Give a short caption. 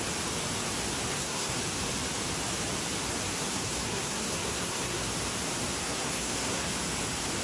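Waterfall pouring over a rock ledge into a shallow plunge pool.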